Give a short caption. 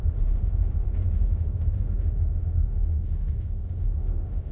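Car driving along a country road, heard from inside the cabin.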